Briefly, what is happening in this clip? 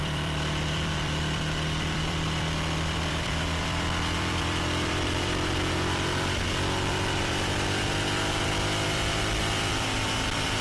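Loud onboard engine sound of a racing sidecar outfit running at speed on track, its note shifting with throttle and gear changes.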